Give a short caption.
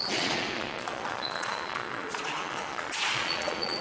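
Table tennis ball clicking back and forth between rubber-covered paddles and the table in a rally, some hits leaving a short ringing ping.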